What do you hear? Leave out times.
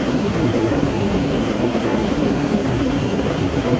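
Hanwei adult pants production line running at speed: a steady, dense mechanical drone of rollers and drives.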